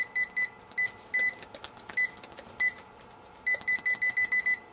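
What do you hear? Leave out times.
Panasonic cordless phone handset's keypad beeping as its number keys are pressed to dial, each press giving one short high beep at the same pitch. The beeps come in quick runs.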